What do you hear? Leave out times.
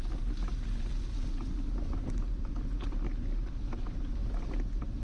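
Mountain bike riding on a muddy gravel forest track: steady wind noise on the camera microphone and tyres rolling over mud and gravel, with frequent small clicks and rattles from the bike.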